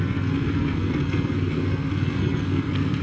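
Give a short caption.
Farm tractor's diesel engine running steadily while pulling a trailer loaded with rice sacks through deep mud.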